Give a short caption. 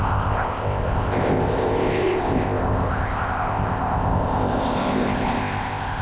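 Wind and road noise from riding a bicycle along a highway, with motor vehicles going by.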